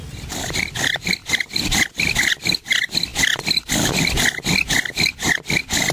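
A wooden bow drill spindle squeaking in its fireboard hole as the bow is sawn rapidly back and forth, one squeak with each stroke, several a second, starting about half a second in. The squeaking comes from a large patch of resin in the wood.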